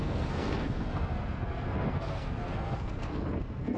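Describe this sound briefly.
A 125 cc dirt bike's engine, ridden hard, revving up and down as the throttle is opened and closed.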